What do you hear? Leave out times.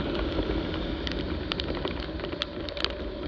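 Rain striking the camera and motorcycle while riding at speed, heard as many sharp raindrop ticks over a steady rush of wind, wet tyres and the engine's drone.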